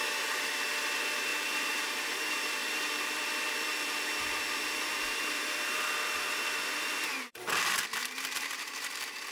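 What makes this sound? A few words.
blender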